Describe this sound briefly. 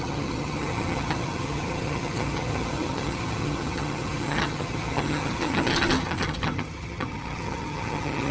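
JCB 3DX backhoe loader's four-cylinder diesel engine running steadily under hydraulic load as the backhoe lifts a large log in its bucket.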